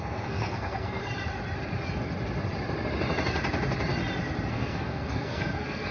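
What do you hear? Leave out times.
Double-stack container freight train rolling past on the rails, wheels clattering with intermittent high squealing tones.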